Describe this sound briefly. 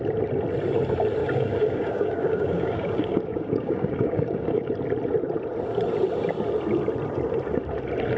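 Underwater scuba breathing.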